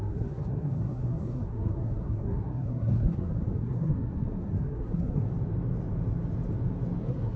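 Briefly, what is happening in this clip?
Car travelling at speed on an expressway: a steady low rumble of tyres on the road and engine, with a few brief thumps.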